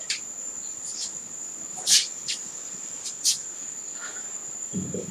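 Marker pen writing on a whiteboard, a few short rubbing strokes near the end. Under it is a faint, steady, high-pitched whine with scattered light ticks.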